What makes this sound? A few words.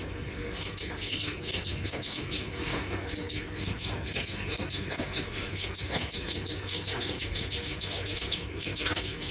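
scissors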